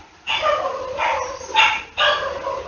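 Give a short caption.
Whiteboard marker squeaking against the board as lines are drawn, in about five separate strokes.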